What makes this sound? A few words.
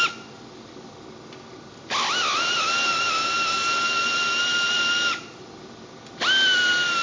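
power drill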